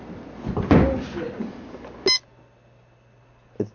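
Rustling handheld-camera noise with a brief voice sound about a second in, cut off by a sharp click just past halfway. After the click, a quiet room with a faint steady electrical hum and one short knock near the end.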